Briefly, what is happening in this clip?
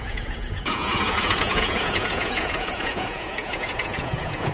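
WPL B-1 1:16-scale 4WD RC truck driving over dirt and gravel, its small battery-powered electric motor and gearbox running continuously. The sound changes abruptly a few times.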